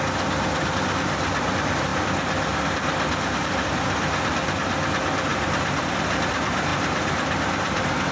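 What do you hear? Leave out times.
CLAAS Crop Tiger 30 Terra Trac combine harvester running steadily while its unloading auger discharges paddy grain, the engine and machinery holding one constant pitch and level.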